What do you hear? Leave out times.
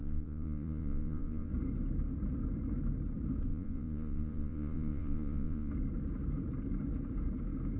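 Wind rumbling on a cycling GoPro's microphone with the noise of the surrounding road traffic, as the bike rides along a London street among cars, vans and lorries.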